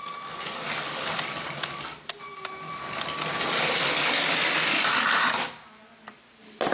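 Motorised Lego passenger train running on plastic track, its electric motor and wheels whirring and rattling louder as it approaches. The noise peaks about four and a half seconds in and stops abruptly, as the train hits the Lego garbage truck on the rails. A few sharp plastic clicks follow near the end.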